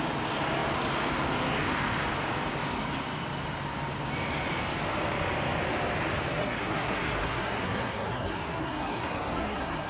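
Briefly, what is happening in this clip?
Street traffic.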